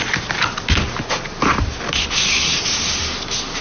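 Tarot cards being gathered up and slid across a wooden tabletop by hand: a few light taps and clicks in the first two seconds, then a soft rubbing, sliding hiss.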